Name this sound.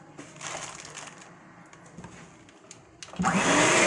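hand mixer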